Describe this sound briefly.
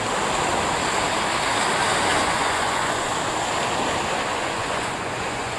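Steady wash of sea waves mixed with wind, an even hiss that barely rises or falls.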